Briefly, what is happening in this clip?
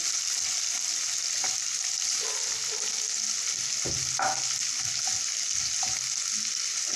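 Potato cubes and chopped onion sizzling in hot mustard oil in a nonstick kadai, with a steady frying hiss. A wooden spatula stirs and scrapes the pan at irregular moments, with a few sharper knocks against it.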